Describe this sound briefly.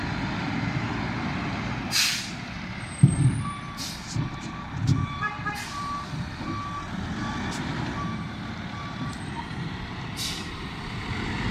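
Front-loading garbage truck running and manoeuvring.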